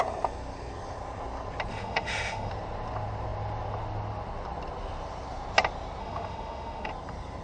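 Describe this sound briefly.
Hand ratchet and tools working bolts on the engine's intake: short bursts of quick metallic clicks and scattered knocks, over a steady low hum.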